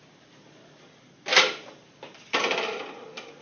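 Rubber band releasing a cup flyer with a sharp snap a little under halfway through. About a second later comes a rougher stretch of sound as the taped-together cups hit the floor and tumble.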